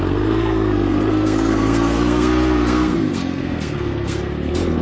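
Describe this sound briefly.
Dirt bike engine pulling under throttle, its pitch climbing and dropping again and again as the rider accelerates and backs off along a dirt track.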